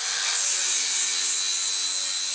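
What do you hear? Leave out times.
Power sander with a large soft backing pad grinding down tin body solder on the steel door of a VW T1 bus.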